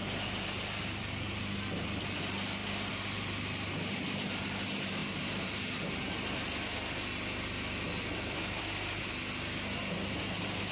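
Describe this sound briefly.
Vibratory bowl feeders of a hardware packing machine running: a steady low electric hum with a dense metallic rattle of screws and small metal parts travelling around the bowls.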